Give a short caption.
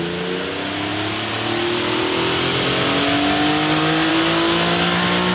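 Infiniti G37 Sport Sedan's VQ37VHR V6 in a full-throttle pull on a chassis dyno, rising steadily in pitch and loudness. This is the run with the stock exhaust and K&N panel air filters.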